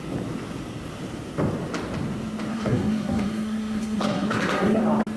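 Footsteps of two people walking across a gallery floor, with a few light knocks, over a steady low hum of room ventilation.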